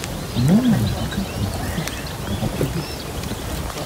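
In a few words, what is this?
llama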